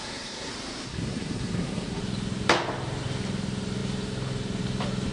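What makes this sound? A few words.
machinery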